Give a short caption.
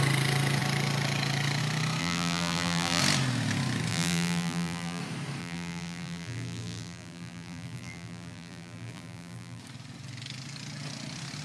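Quad bike (ATV) engines running.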